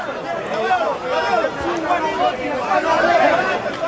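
Indistinct talking: several voices chattering, quieter than the commentary on either side.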